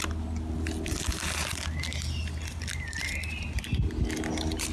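Crackling and crunching as a piece of Hershey's Gold peanuts-and-pretzels candy bar is handled and bitten into, with a loud thud about four seconds in. A bird chirps a few times in the middle.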